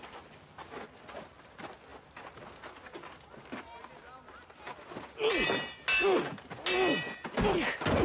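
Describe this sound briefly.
Swords clashing.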